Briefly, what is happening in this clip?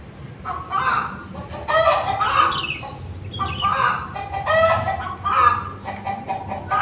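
Chickens clucking.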